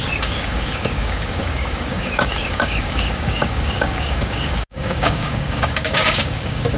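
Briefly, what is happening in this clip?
A cleaver chopping through a heap of shredded plant stalks onto a wooden board.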